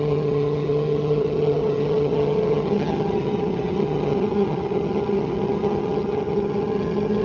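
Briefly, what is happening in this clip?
Kawasaki ZX-10R superbike's inline-four engine held at high revs flat out, with steady wind rush.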